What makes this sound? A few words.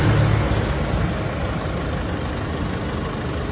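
vehicle engine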